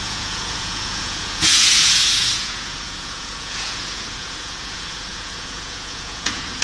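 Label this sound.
welding machine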